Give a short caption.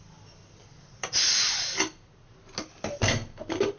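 Aluminium pressure cooker: metal clinks of its lid and weight.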